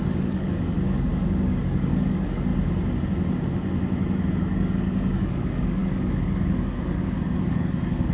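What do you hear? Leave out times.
Diesel engines of a river towboat pushing barges, running with a steady low drone.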